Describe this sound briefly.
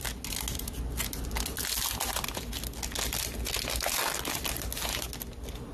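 Plastic wrapper of a trading-card pack being torn open and crumpled by hand.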